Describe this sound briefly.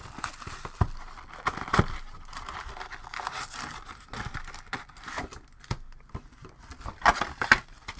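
Hockey card pack wrappers being torn open and crinkled, with scattered sharp clicks from handling.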